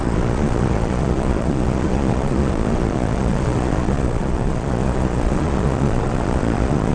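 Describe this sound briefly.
Motorcycle being ridden at speed: a steady rush of wind over the helmet camera with the engine running underneath.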